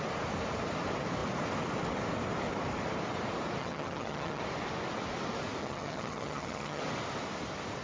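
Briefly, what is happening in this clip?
Ocean surf breaking and washing up a sand beach: a steady rushing that slowly swells and eases.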